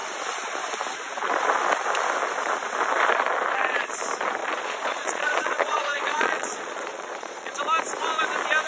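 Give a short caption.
Strong wind and choppy lake waves breaking against shoreline boulders: a loud, rushing noise that surges and eases with the gusts throughout.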